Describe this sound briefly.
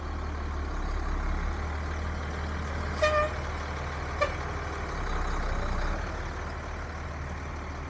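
1997 Ford F800 medium-duty flatbed truck's engine running as the truck drives slowly around a lot.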